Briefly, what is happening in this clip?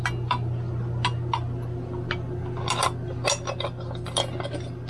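Small metal parts of a KitchenAid stand mixer's gear assembly clicking and clinking as they are handled and fitted, in irregular clusters of sharp taps over a steady low hum.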